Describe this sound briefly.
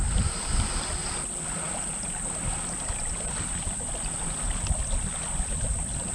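Water washing along the hull of a pedal-driven Old Town Topwater PDL kayak under way, mixed with a low, uneven rumble of wind on the microphone. A steady high-pitched hiss runs throughout.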